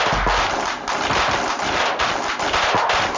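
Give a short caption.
A 500-count firecracker strip (World Class Class Crackers) going off, a fast unbroken string of sharp cracks.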